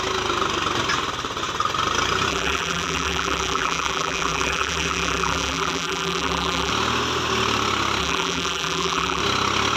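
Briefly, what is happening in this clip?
Swaraj 735 FE tractor's three-cylinder diesel engine running steadily under heavy load as it pulls a loaded trolley through soft mud.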